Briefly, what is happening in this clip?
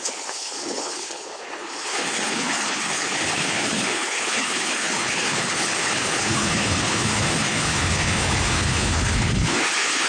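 Razor touchless automatic car wash gantry spraying water and foam onto a car.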